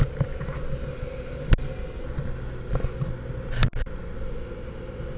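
Steady engine drone and hum inside a crowded vehicle, with handling noise as the camera rubs against clothing and is bumped three times, about two seconds apart.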